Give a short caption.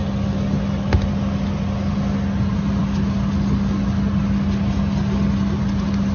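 A motor vehicle engine running steadily.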